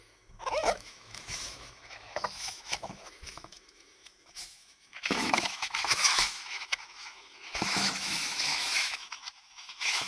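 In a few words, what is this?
book pages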